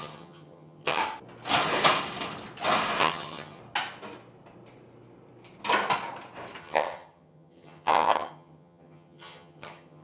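Plastic parts of a food processor being handled and taken apart: a series of short clunks, scrapes and rattles, about seven separate bursts with pauses between.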